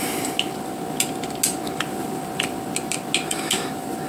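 Irregular small metallic clicks and ticks from a precision screwdriver working a screw into the handle of an out-the-front knife, over a faint steady hum.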